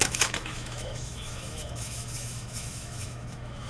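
Trading card pack wrapper crinkling as it is torn open, a few sharp crackles in the first half-second. Then faint handling of the cards over a steady low hum.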